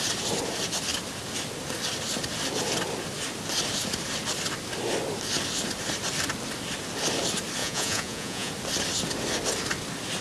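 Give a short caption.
Crochet hook and yarn rubbing as single crochet stitches are worked close to a clip-on mic: a faint, continuous rustle and scratch.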